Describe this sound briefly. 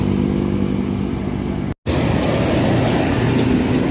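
Roadside traffic on a highway: an intercity coach passes close.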